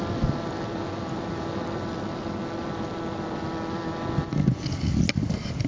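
A honeybee colony in its winter cluster, humming steadily as heard close against the hive's open mesh floor; the even hum is what the beekeeper calls a nice sound from healthy bees. Near the end the hum gives way to rustling and a couple of knocks.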